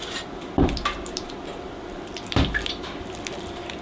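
Cinnamon-roll dough being worked on a kitchen counter: two heavy thumps on the work surface, about two seconds apart, with light clicks and ticks between them.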